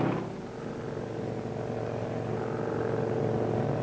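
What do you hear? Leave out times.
Small propeller plane's piston engine.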